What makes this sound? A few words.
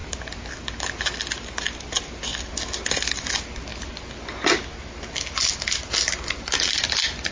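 foil wrapper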